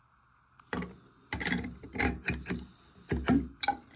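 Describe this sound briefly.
Faucet running steadily into a bathroom sink basin and down the newly fitted drain.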